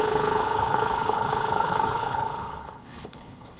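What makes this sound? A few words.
man lift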